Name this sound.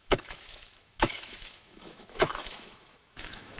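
ice chopping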